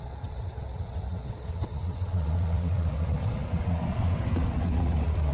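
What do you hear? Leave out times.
Steady chirring of crickets.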